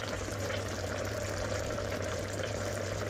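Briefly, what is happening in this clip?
A wide pan of thick spiced sauce simmering on the hob, bubbling and sizzling faintly.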